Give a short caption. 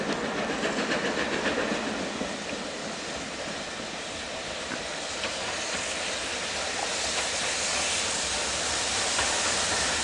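Steam locomotive approaching with its train.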